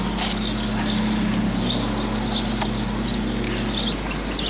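Small birds chirping over a steady low hum; the hum stops about four seconds in.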